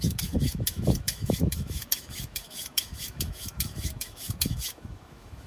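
A filleting knife being honed on a ceramic sharpening rod: quick, even strokes of the blade along the rod, several a second, stopping about four and a half seconds in.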